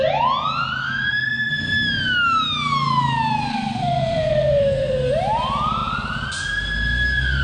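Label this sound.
fire engine siren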